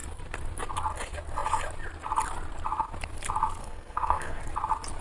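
Eating by hand from a plate: chewing and fingers working rice, with soft clicks, over a low steady hum. Behind it a short pulsed call at one pitch repeats evenly about eight times, roughly every two-thirds of a second, starting about a second in.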